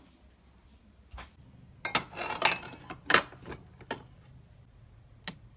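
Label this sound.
glasses and water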